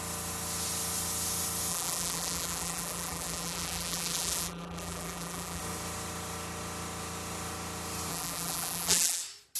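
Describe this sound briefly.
Airbrush hissing as it sprays paint, over the steady hum of an air compressor.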